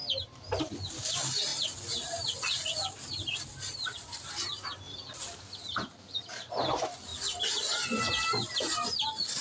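Chickens peeping and clucking, with short high chirps repeating a few times a second. A thin plastic bag crinkles now and then as it is handled.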